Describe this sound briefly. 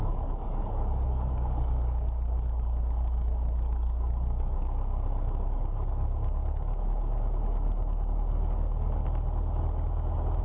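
Single-engine propeller engine of a Cessna Skyhawk 172 with a 180-horsepower conversion, running at low taxi power as a steady low drone heard from inside the cockpit.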